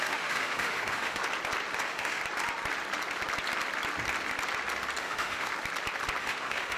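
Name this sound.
audience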